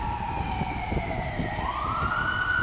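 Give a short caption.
Emergency vehicle siren wailing: it rises, holds high.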